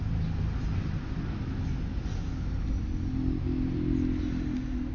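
Isuzu 4HK1 four-cylinder turbo-diesel engine running with a steady low rumble. A hum in its sound grows stronger for a couple of seconds midway.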